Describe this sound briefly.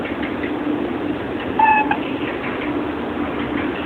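Domestic cat giving short chirping meows, excited by a bird it is watching.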